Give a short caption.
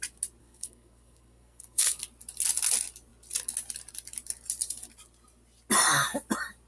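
Foil Pokémon booster-pack wrapper being torn open and crinkled.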